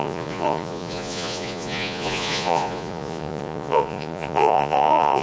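Newborn baby fussing in short whimpering cries. The longest spell of crying comes about four and a half seconds in, with another brief cry near the end.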